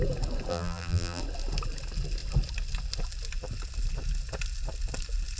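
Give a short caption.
Underwater sound heard through a camera underwater.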